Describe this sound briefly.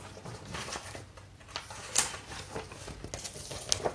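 Paper pages of a picture book being handled and turned.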